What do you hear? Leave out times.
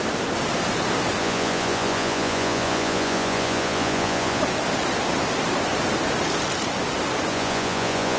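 River water rushing steadily, a constant even roar of fast-flowing current.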